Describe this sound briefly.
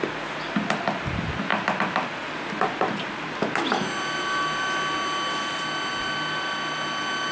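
Small stepper motor jogged from a CNC controller's keypad, ticking in short bursts of clicks as it steps.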